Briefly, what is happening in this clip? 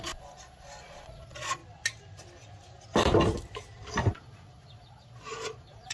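A steel carpenter's square and a timber beam being handled while marking out a joint: metal and wood scraping and knocking.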